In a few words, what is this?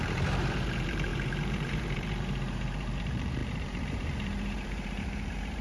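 diesel generator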